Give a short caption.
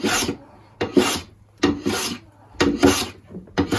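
Metal hand plane taking shavings off a wooden banjo neck blank.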